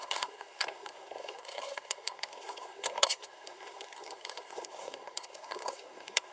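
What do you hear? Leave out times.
Kitchen knife cutting raw beef on a wooden cutting board.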